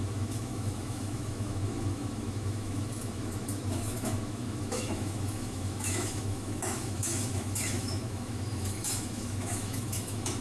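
Metal spatula scraping and clinking against a steel wok as food is stirred, with a steel lid lifted off and set down, over a steady low hum. The clinks come in a cluster from about halfway through.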